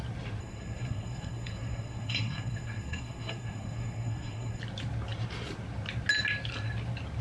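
Eating at a table: chewing and small clicks of fingers and food against plates, with one sharp ringing clink of a plate or utensil about six seconds in, over a steady low hum.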